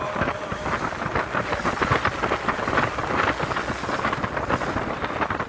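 Wind buffeting the microphone over the steady noise of a moving vehicle, recorded from its open cargo bed.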